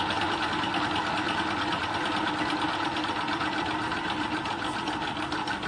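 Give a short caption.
Homemade gamma-type Stirling engine running with a rapid, even mechanical ticking from its crank and linkages.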